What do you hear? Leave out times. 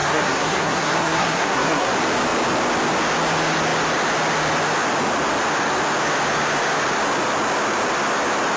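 Model airplane's motor and propeller running steadily, heard from a camera on board the plane, under a loud constant rush of wind, with a faint hum that comes and goes.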